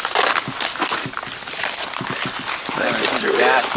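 Footsteps on a rocky trail through low conifer scrub: irregular light clicks and scuffs, with some rustling of branches. A man's voice speaks briefly at the start and again near the end.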